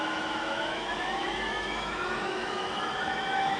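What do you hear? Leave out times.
E231-series electric train running, its un-renewed VVVF traction inverter (the type nicknamed the 'falling' inverter) and motors giving several whining tones over the rumble of the running gear.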